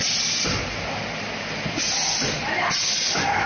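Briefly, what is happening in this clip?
Pneumatic valves and air cylinders on an automatic glass-film laminating machine venting compressed air: six short hisses in three pairs, over a steady low machine hum.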